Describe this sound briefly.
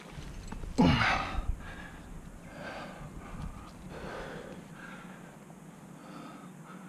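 A rock climber's heavy, rhythmic breathing under effort.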